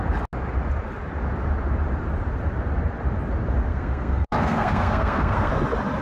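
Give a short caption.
Steady city traffic noise with a deep low rumble.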